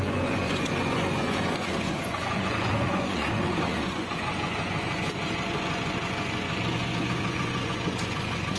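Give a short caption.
JCB backhoe loader's diesel engine running while the front loader bucket works loose earth.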